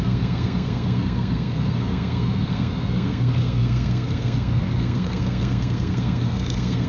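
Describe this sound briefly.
Steady low rumble of commercial kitchen equipment running beside a stockpot on the burner, with a few faint clicks.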